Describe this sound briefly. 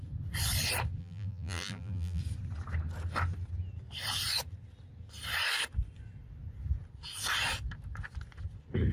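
A sharp steel knife blade, made from an old file, slicing through sheets of printer paper again and again.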